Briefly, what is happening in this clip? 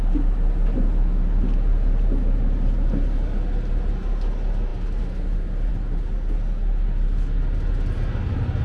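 Passenger ferry's engines running with a steady low rumble and hum.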